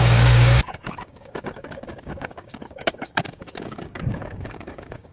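A loud steady motor-like drone with a deep hum cuts off abruptly a little over half a second in. After it come scattered light metallic clicks and taps as bolts and a screwdriver are handled on a washing machine's transmission and its base plate.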